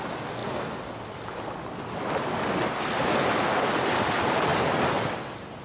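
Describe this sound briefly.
Ocean surf.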